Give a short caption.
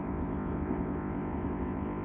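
Heavy diesel road-building machinery, a motor grader and a single-drum road roller, running steadily at work.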